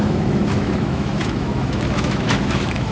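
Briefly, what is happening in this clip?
Pakoras deep-frying in large karahis of hot oil, a steady sizzle over a low hum.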